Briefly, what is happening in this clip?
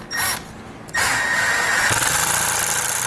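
Cordless drill driving pocket-hole screws into a face-frame joint.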